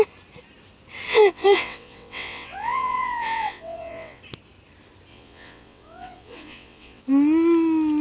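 Voices calling out in drawn-out shouts: a high child-like call about two and a half seconds in and a long held call near the end, the loudest sound. Underneath, crickets keep up a steady high-pitched trill.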